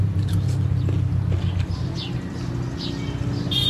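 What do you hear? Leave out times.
Several short, high bird chirps and a brief trill over a steady low hum.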